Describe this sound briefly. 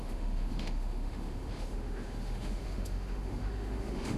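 Car driving slowly up a rough, stony dirt track, heard from inside the cabin: a steady low engine and tyre rumble with scattered knocks from the bumps.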